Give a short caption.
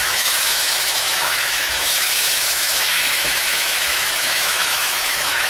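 Chicken pieces sizzling steadily as they fry in a stainless steel pan, with the sizzle swelling several times as a spatula stirs and turns them.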